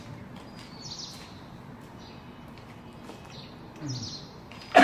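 Small birds chirping now and then in the background, a few short high chirps. A short, loud sudden sound cuts in near the end.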